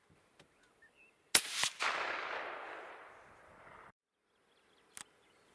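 A single hunting rifle shot about one and a half seconds in, a second sharp crack just after it, then the echo rolling away and fading over about two seconds before the sound cuts off abruptly.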